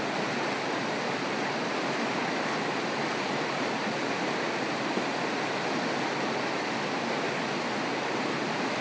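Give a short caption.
Shallow, rocky river rushing over stones in a steady, unbroken rush of water.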